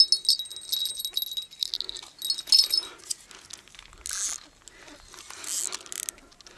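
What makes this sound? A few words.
fishing tackle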